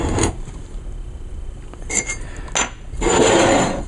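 Two steel axe heads being shifted and set down on a workbench. There is a scraping rub at the start, a single sharp metal clink a little under three seconds in, then another rub as a head is slid across the bench.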